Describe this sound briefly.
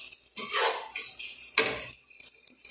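Kitchen clatter at a gas stove: pots, pans and utensils clinking and scraping in short bursts.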